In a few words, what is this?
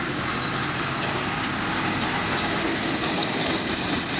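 engine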